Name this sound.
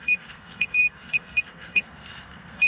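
pinpointer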